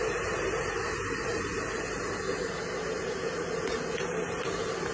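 Hand-held hair dryer blowing steadily: a constant rush of air with an even motor hum.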